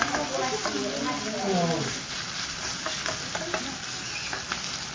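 Vegetable pancake (jeon) sizzling in oil in a frying pan. A few light clicks and scrapes come from a spatula pressing it in the second half.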